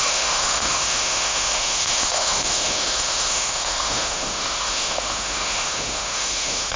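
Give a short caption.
Marinated mutton sizzling as it hits hot mustard oil and browned onions in a metal pot. The sizzle is steady.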